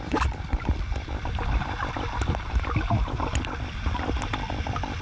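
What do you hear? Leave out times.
Muffled underwater sound picked up by a camera under the water: a continuous low rumble and water sloshing.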